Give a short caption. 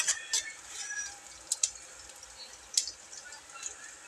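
A utensil stirring and scraping against a stainless steel pot.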